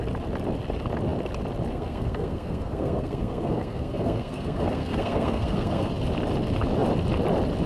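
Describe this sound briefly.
Wind rushing over the microphone with tyre noise and rattling from a mountain bike descending a dirt trail, steady, with small knocks throughout.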